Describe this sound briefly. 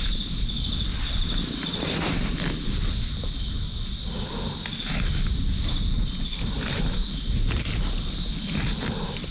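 Steady high-pitched drone of a forest insect chorus, with scattered rustles and knocks close by from someone moving and picking through the ground cover.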